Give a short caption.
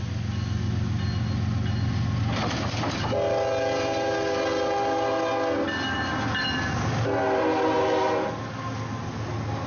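CSX diesel freight locomotive sounding its air horn in long blasts, with a short one between, as it approaches, its engine rumbling underneath; the horn chord is lower in the last blast, after the locomotive has passed.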